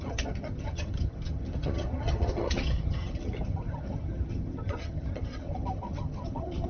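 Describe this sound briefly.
Roosting chickens clucking in a stream of short notes as they settle on their perch.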